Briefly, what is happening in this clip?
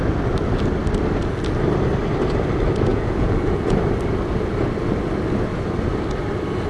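Motorcycle engine and wind rush at steady cruising speed, heard through an onboard camera.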